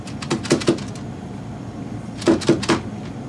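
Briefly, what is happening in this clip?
HP-55 calculator's plastic case handled on a tabletop during disassembly: irregular clicks, taps and short scrapes, with a few louder clattering knocks.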